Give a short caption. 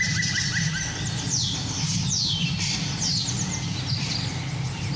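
Woodland birdsong: several birds calling and singing.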